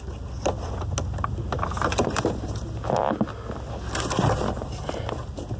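Scattered small clicks and scrapes of fingers working at the plastic wiring connector on a car's brake light switch under the dashboard, trying to unplug it, over a steady low hum. Two louder scrapes come about three and four and a half seconds in.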